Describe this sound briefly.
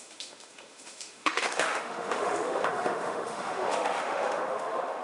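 Light rain with scattered drips.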